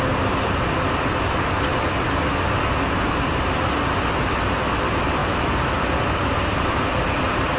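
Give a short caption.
An NS-93 rubber-tyred metro train running at speed through a tunnel, heard from inside the car as a loud, steady rumble and rush with a deep hum.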